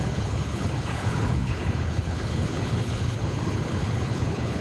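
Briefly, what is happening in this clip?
Steady low rumble that swells and eases.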